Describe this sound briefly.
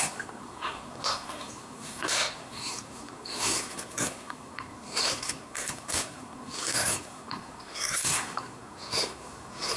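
Hand carving gouge cutting into walnut wood.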